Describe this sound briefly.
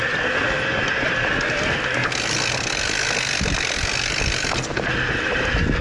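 Mountain bike rolling along a rough trail: steady tyre and running noise with wind on the microphone. Short knocks and rattles come from bumps throughout.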